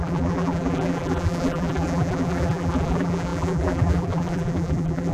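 Steady, loud wind buffeting the microphone over the rumble of a moving vehicle.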